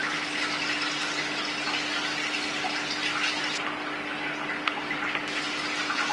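Aquarium water splashing and trickling steadily over a steady low hum. The splashing dulls for a moment about three and a half seconds in.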